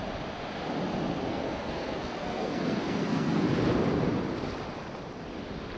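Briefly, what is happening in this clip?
Ocean surf washing around a GoPro in the shallows, in repeated swelling and ebbing surges, with wind buffeting the microphone.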